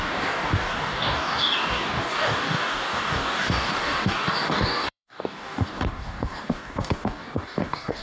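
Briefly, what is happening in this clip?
Horse's hooves walking on a dirt track: a continuous run of short, irregular thuds and clicks over a light rustle.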